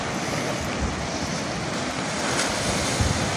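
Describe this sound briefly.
Sea waves breaking and washing on a rocky shore, a steady rushing surf with wind on the microphone.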